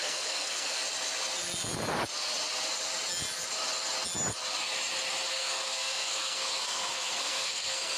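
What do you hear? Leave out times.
Angle grinder with a cutting disc running at speed, a steady high whine broken by about eight short, harsher bursts as the disc bites into the wooden board along a curved line.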